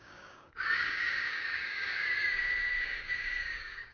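A person making a long, steady hiss through the teeth, a snake-like 'ssss' with a faint whistle in it. It starts just under a second in and lasts about three seconds.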